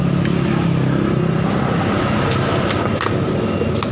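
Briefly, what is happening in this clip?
A vehicle engine hums steadily in the background, with indistinct voices. A few sharp metallic clicks come from scooter CVT pulley parts being handled.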